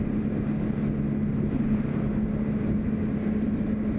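Motorcycle engine running steadily at cruising speed, an even engine hum under heavy wind rush on the microphone.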